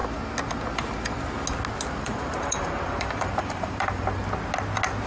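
Irregular light metallic clicks and clinks of a hand tool on coax F-connectors and a splitter in a cable box. Two sharper, ringing clinks come about four and five seconds in.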